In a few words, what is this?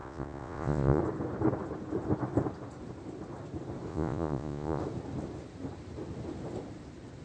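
thunder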